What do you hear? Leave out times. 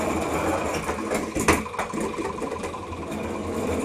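Toy Stirling hot-air engine car running along a countertop, its little engine and running gear making a fast, steady mechanical rattle.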